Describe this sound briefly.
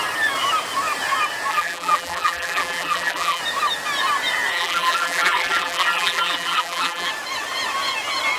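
A large flock of gulls calling over one another, a dense, unbroken chorus of short, repeated calls, over the rush of water through a rocky stream.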